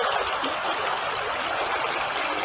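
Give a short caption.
Running water of a stream, a steady, even rush that holds the same level throughout.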